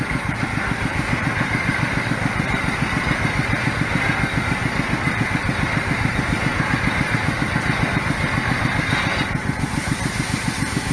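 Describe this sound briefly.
The engine of a water-well drilling rig runs steadily as the rig drills, with a fast, even pulsing.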